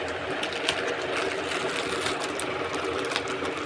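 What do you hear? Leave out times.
Plastic courier mailer bag crinkling, with scattered crackles as a pen is pushed into it to tear it open, over a steady background hum.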